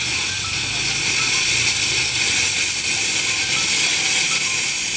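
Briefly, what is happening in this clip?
Air plasma cutter cutting through 10 mm steel plate.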